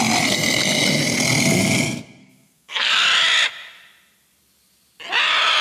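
A walrus calling in one long, noisy call of about two and a half seconds, then a vulture giving two short, harsh calls about a second and a half apart.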